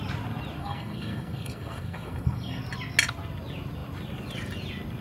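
Chicks or small fowl peeping: many short, high chirps falling in pitch, over and over. One sharp click about three seconds in.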